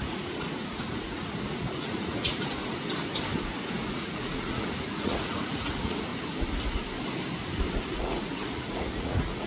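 Steady heavy rain falling in gusting wind, with a few sharp taps of drops striking close by.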